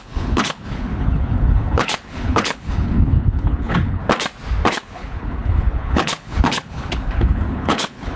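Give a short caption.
Pneumatic coil siding nail gun firing nails into rough-sawn trim boards.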